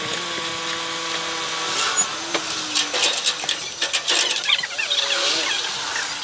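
Sharp clicks and light metallic knocks from a metal gate's latch being worked, over a quiet outdoor background with a brief high bird chirp.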